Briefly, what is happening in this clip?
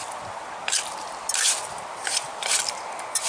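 Fingers working something inside a small metal camping pot, in irregular short scrapes, squishes and crunches, about eight or nine of them, over a steady faint hiss.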